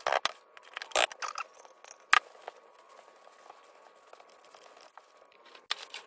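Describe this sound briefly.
Hands mixing cookie dough in a bowl: crumbly scrunching and rubbing in bursts as flour is worked into the wet mixture, with a few sharp clicks along the way.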